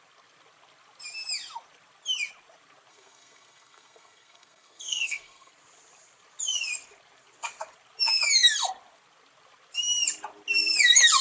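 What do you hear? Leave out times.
Tapir calling with high-pitched, bird-like whistling squeals, each one sliding down in pitch. The calls come singly or in clusters of two or three.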